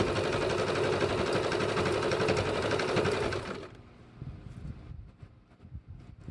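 Electric sewing machine stitching steadily through denim, ribbon and fringe trim, then stopping abruptly about three and a half seconds in, leaving only faint scattered clicks.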